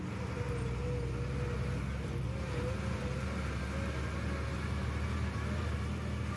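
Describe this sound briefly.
Truck engine running steadily at low road speed, heard from inside the cab.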